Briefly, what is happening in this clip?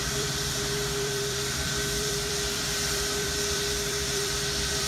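Etihad Airbus A340-500's four Rolls-Royce Trent 500 jet engines running at taxi idle as the airliner rolls past: a steady jet rush and whine with a few held tones.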